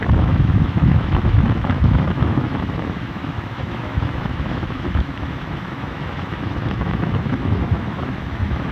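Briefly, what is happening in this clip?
Heavy rain falling steadily.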